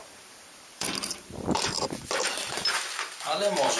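Footsteps and loose debris on a rubble-strewn concrete stairwell: a few sharp knocks and scrapes starting suddenly about a second in, with a voice near the end.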